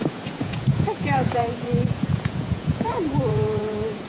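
A person's two long, drawn-out calls, the second falling and then held on one steady note: voice commands to a young horse on the lunge line. Dull hoofbeats on soft ground sound beneath.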